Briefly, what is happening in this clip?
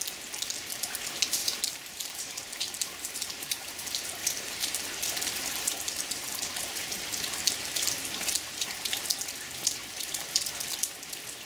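Rain falling steadily, a hiss made of many separate drops ticking down.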